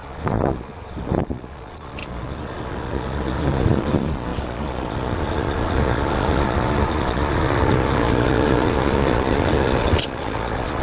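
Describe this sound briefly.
Diesel engine of a Volvo VHD truck idling steadily with a heavy low rumble, heard close up beside the truck.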